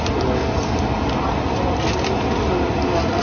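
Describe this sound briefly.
Tempura deep-frying in hot oil, a steady sizzle with scattered crackles.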